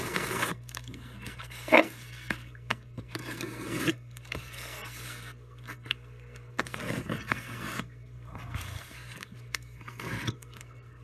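A cardboard shipping box being worked open through heavy packing tape: irregular scraping, rubbing and tearing, with a sharp loud crack about two seconds in.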